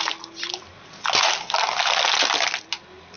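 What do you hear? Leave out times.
A car tyre rolling over and crushing objects on asphalt.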